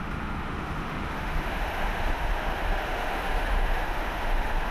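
Heavy military vehicles driving by: a steady rumble of diesel engines and tyres, a little louder in the second half.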